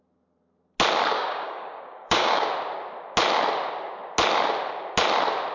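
Glock 19 9mm pistol firing six shots, roughly a second apart, each trailing off in a long echo. The once-frozen pistol cycles every round without a stoppage.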